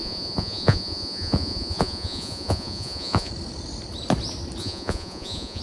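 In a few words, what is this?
footsteps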